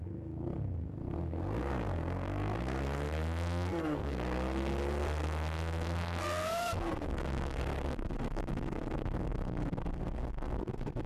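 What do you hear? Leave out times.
Motorcycle engine running under way.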